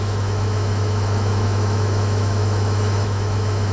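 EWM Tetrix microplasma welder running a 2-amp arc while filler wire is fed in: a steady low hum with an even hiss.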